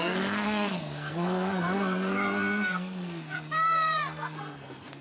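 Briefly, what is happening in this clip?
Rally car engine revving hard on a gravel stage, its pitch climbing and dropping again and again as the driver works through the gears and lifts for the bends.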